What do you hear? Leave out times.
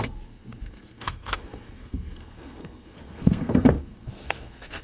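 Clicks, small rattles and handling noises from inside a parked car with the engine off, as a person gathers keys and gets out.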